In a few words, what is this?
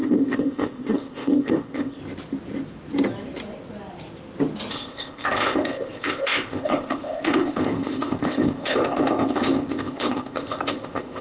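parts handling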